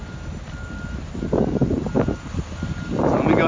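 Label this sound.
reversing alarm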